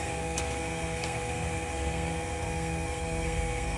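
Steady hum of a pressure washer running in the background, with a couple of faint clicks in the first second or so.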